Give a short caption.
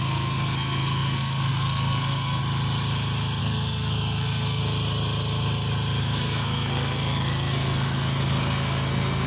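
186FA single-cylinder air-cooled diesel engine running steadily on filtered waste vegetable oil.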